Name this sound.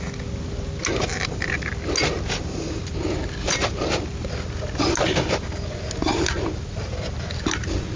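caulking gun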